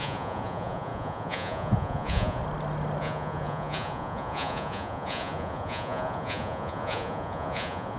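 Knife scraped down a ferrocerium (ferro) rod again and again to throw sparks onto a bird-nest tinder bundle: about fifteen short, sharp scrapes, roughly one every half second to second.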